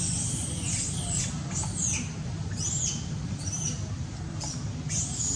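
Baby long-tailed macaque giving short, high-pitched squeals, some rising and falling in pitch, about one a second, over a steady low rumble.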